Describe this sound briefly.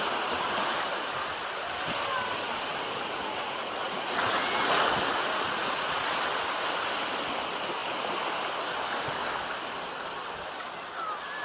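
Small North Sea waves breaking and washing up the sand at the shoreline: a steady surf wash that swells louder several times as individual waves break.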